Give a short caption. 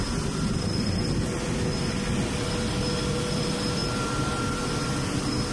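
Grain cleaning machine and belt conveyors running together.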